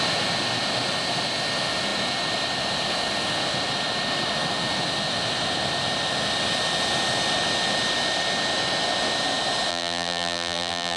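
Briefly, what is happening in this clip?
Jet airliner engines, Pratt & Whitney PW2037 turbofans on a Boeing 757-200, running at low taxi thrust: a steady rushing jet noise with a high whine.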